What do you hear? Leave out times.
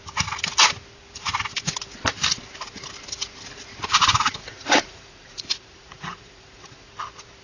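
Hands handling a masking-taped board and a wound copper coil on a tabletop.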